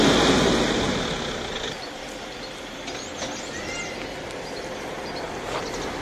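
A steady rushing noise, loud at first, drops away about one and a half seconds in to quiet outdoor ambience with a few brief bird chirps.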